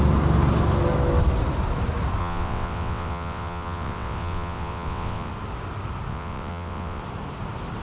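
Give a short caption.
Road traffic with heavy vehicle engines running steadily.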